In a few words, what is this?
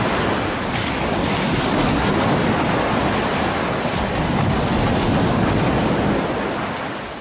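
ocean waves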